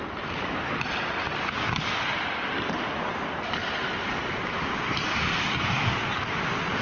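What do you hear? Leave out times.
Ice hockey skates scraping and carving on the ice as players skate around the net, with scattered clacks of sticks and puck.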